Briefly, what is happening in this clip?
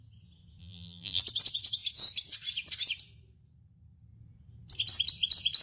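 Caged European goldfinch singing.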